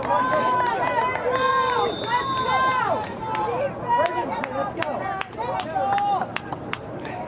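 Many voices of lacrosse players and sideline shouting and calling over one another, with frequent sharp clacks of lacrosse sticks.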